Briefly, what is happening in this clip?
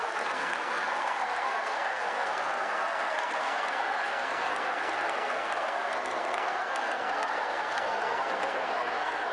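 Theatre audience applauding steadily and at length, with some voices mixed into the clapping.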